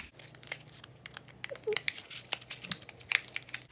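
Small cardboard cosmetics box being handled and opened by hand: crinkling and tearing of packaging with scattered sharp clicks and crackles.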